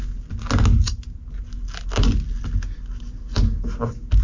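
Hands smoothing vinyl and pressing tape down along the edge of a car's package tray: about five short scrapes and rustles.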